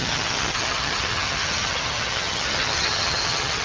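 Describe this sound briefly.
Steady rush of a river flowing.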